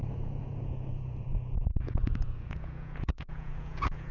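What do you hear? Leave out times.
Motorcycle engine running steadily while riding, under loud rushing wind on the microphone with several sharp gusts.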